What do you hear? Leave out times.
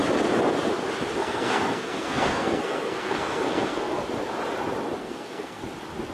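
Airbus A320's jet engines running as the airliner rolls along the runway after landing: a loud, steady rush of jet noise.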